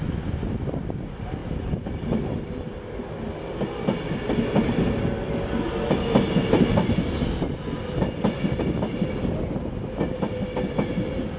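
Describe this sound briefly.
Avanti West Coast Class 390 Pendolino electric train running past along the platform, its wheels clicking rapidly over the rail joints, with a steady tone beneath.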